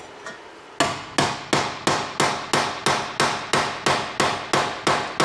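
A metalworking hammer beating a sheet-metal floor-pan patch panel into a curve. The blows start about a second in and come steadily, about three a second, each with a short metallic ring.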